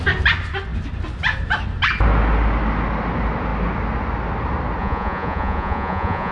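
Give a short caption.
Maltese dogs whining and yipping in short high cries.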